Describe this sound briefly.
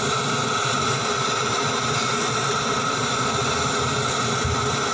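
Gas torch burning with a steady hissing rush as it melts aluminium filler wire onto a refrigerator's freezer evaporator plate, patching a leak where the plate was punctured.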